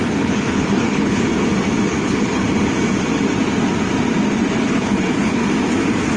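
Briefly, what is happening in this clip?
Cabin noise of an Ursus CS12E battery-electric city bus on the move: a steady low rumble of tyres and running gear, with a faint, steady high tone on top.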